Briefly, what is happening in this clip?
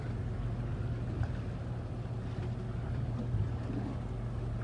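Steady low drone of a boat's engine running, with some wind on the microphone.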